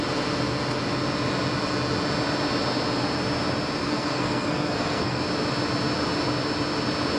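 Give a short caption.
Heller LFS 240 CNC plano milling machine running under power: a steady, loud machine hum with a few held tones that does not change.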